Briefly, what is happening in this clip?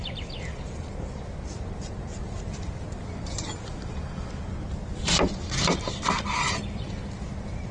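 A kitchen knife cutting through a lemon onto a wooden cutting board.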